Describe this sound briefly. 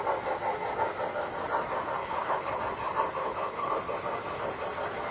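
Tinplate toy trains running on the layout's track: a steady rattle and rumble of metal wheels on rails, with a clickety-clack as the cars roll past.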